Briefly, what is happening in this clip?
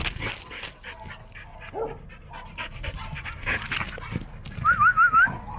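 Dogs panting and sniffing as they circle one another, with scattered soft shuffles of paws on dirt.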